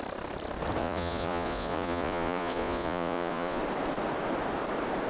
Utena, Lithuania - birch bark
stalking through the frozen march I encountered some strange flipping-flopping sound. After short investigation I discovered that it is produced by half torn-off birch bark rapidly waving in the blizzard
19 February 2012